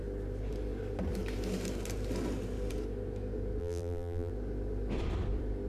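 A steady low hum with light clicks and knocks as a wicker basket of vegetables is handled on a wooden table, with a louder rustling knock about four and a half seconds in; the hum stops abruptly near the end.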